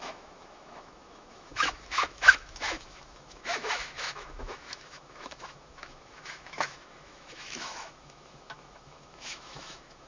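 Canvas of an Alu-Cab Gen 3 roof top tent being pulled, rubbed and folded in as the tent is packed down: a run of short rasping and rustling strokes, the sharpest cluster about one and a half seconds in.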